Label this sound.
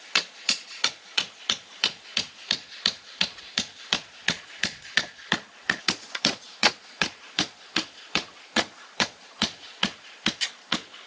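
bamboo stake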